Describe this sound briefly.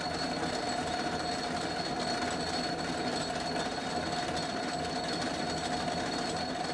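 Atlas metal lathe running with its spindle turning: a steady mechanical whir from the motor and drive, with a constant high whine over it.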